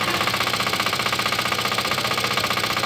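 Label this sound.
engine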